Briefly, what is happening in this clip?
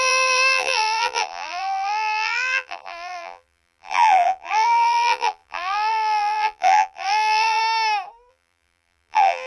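Baby crying: high-pitched wails that come in long bouts with short pauses between them, broken now and then by quicker, choppier sobs.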